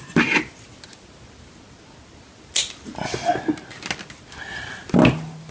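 Hands handling loose stepper-motor wires: soft rustles, a sharp click about two and a half seconds in, and a dull thump near the end.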